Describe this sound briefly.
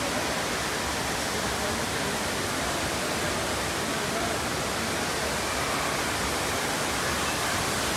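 A steady rushing of water, with faint distant voices beneath it.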